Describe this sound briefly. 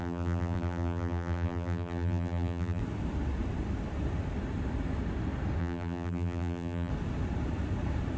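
Car driving along a snow-covered street, heard from inside the cabin as a steady low rumble of road and wind noise.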